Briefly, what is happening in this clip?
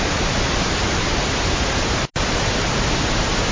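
Pink noise test signal.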